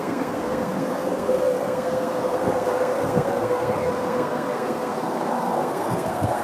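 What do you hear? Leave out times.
Flying insect buzzing with a steady hum, with a few faint bird chirps and occasional low bumps of wind on the microphone.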